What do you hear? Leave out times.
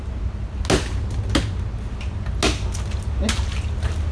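Repeated sharp chopping strikes on a hard, old nipa palm fruit to split it open.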